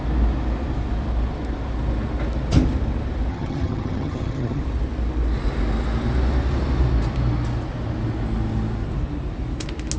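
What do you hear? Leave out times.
Scania R tractor unit's diesel engine idling steadily with a low rumble.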